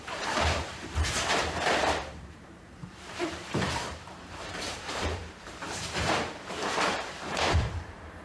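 A karate gi snapping with swift strikes and blocks, and bare feet thudding and sliding on a wooden stage floor during a kata: a string of short sharp swishes, some with a dull thud, the sharpest about three-quarters of the way through.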